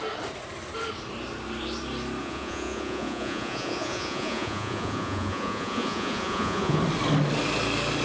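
A motor vehicle's engine runs close by, growing steadily louder, its pitch shifting up and down in steps.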